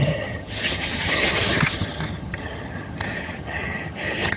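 Rubbing and rustling handling noise on a handheld phone's microphone as the phone is turned about, in uneven bursts with a few sharp clicks.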